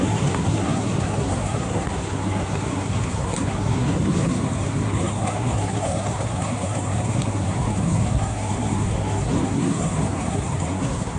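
Steady rush of a shallow stream flowing through a stone-lined channel, with a low rumble underneath.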